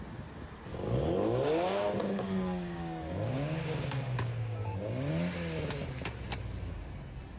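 A car engine revved hard twice at a standstill. The first rev climbs steeply about a second in and is the loudest, then winds back down; a shorter second rev rises and falls around five seconds in.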